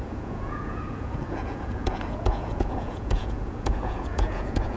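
Stylus tapping and scratching on a tablet's writing surface as a word is handwritten: short sharp taps, about two a second, starting about one and a half seconds in, over a steady low hum.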